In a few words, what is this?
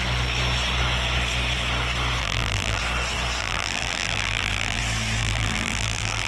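orbital sander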